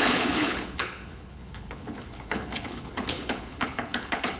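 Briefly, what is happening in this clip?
Screws being driven by a small hand screwdriver into the plastic housing of an HP Deskjet 3055A printer: a run of small clicks and knocks, with two longer stretches of scraping as the screws turn and the plastic parts are handled.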